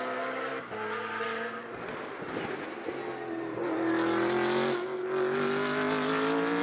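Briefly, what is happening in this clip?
BMW Z4 GT3 race car's V8 engine under hard acceleration, revving up over and over with a sharp drop in pitch at each gear change.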